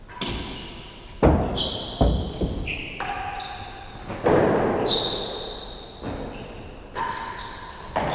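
Real tennis rally: racket strikes on the hard cork-cored ball and the ball knocking off the court's walls, penthouse roof and floor, about ten sharp knocks in uneven succession, some followed by a brief ringing note, echoing in the large enclosed court.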